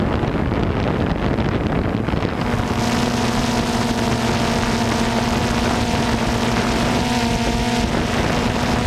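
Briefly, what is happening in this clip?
Quadcopter drone's motors and propellers buzzing steadily, heard from the drone's own onboard camera, with wind rushing on the microphone.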